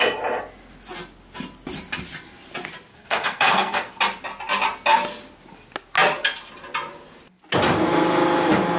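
Steel sheet, die and punch being set down and shifted on the steel bed of a press: irregular knocks, clinks and scrapes. About seven and a half seconds in, the press's motor starts suddenly and runs with a steady hum.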